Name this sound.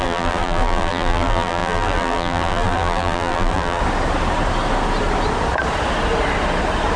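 birds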